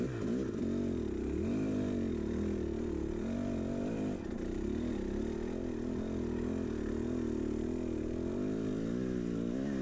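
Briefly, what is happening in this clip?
KTM 300 two-stroke dirt bike engine on the rider's own bike, its revs rising and falling over and over as it rides the trail.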